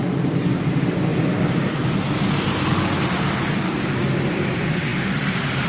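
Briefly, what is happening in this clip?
Steady road traffic noise, with vehicle engines running and motorcycles passing close by.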